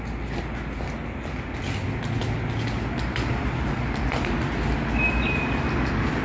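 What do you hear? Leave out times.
City street ambience: a steady low hum of distant traffic, with the walker's footsteps on the paving.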